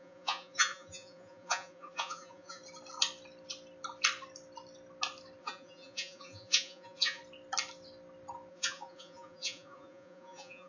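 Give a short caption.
Close-up eating sounds of pork barbecue being chewed.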